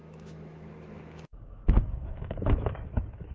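A low steady hum, then a sudden cut about one and a half seconds in, followed by a run of loud crunching cracks as a brick crushes a gingerbread house of baked gingerbread, icing and hard candy.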